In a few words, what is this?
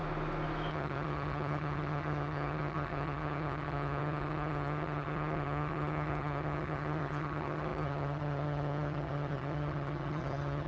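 tractor engine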